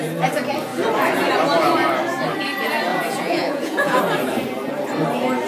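Many people talking at once: overlapping conversation and chatter of a group of voices, with no single speaker standing out.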